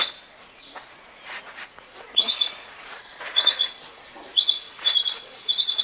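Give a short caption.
A dog barking in short runs of three or four, alongside a bird chirping in quick high-pitched series.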